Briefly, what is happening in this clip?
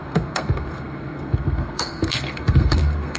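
Small metal clicks and clinks as screws are picked up by hand and fitted onto a cordless drill's bit.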